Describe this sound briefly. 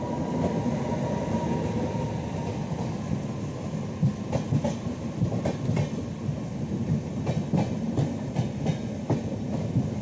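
Passenger express train passing close by, a steady rumble with the wheels clattering over rail joints in many irregular clicks.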